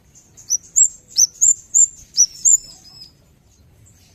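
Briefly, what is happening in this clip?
Scarlet-headed flowerpecker (kemade, cigen) calling.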